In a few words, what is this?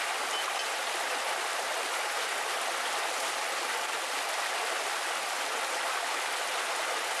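stream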